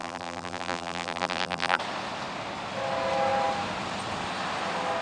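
Multi-note air horn of an approaching diesel locomotive, heard at a distance: a short blast about three seconds in and another starting near the end, over steady road-traffic noise with a vehicle passing close just before two seconds in.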